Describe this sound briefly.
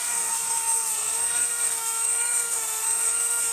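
A small high-speed power tool running steadily with a whining motor, its pitch wavering slightly as it works.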